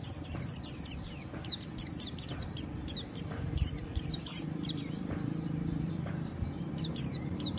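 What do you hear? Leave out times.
White-eye (pleci) singing its fast, rough ngeriwik twitter: dense runs of quick high chirps with brief lulls.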